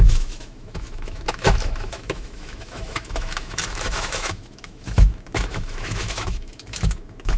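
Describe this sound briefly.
Cardboard hobby boxes and baseball card packs being opened and handled: irregular rustling and tearing of cardboard and wrappers, with scattered clicks and knocks on the table.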